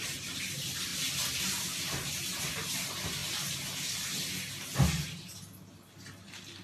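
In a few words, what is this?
running water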